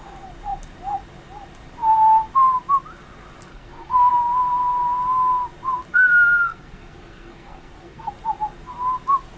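A person whistling a slow tune: a few short notes, then a long held note in the middle, a higher note just after it, and some quick short notes near the end.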